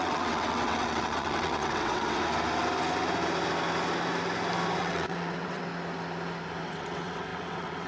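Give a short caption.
Kubota M6040 tractor's four-cylinder diesel engine running steadily while it drives a rotary tiller through the soil, growing fainter as the tractor moves away.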